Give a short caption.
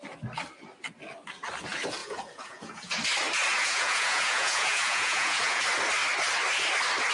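A small group applauding.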